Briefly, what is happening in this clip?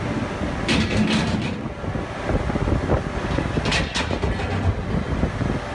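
Hydraulic ring rolling machine running as it rolls a red-hot forged ring: a loud, steady mechanical din with a dense, uneven low rumble.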